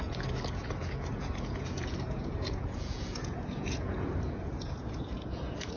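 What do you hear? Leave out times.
Rhesus macaque biting into and chewing small fruits, with scattered sharp cracks and clicks as it bites and peels them, over a steady low rumble.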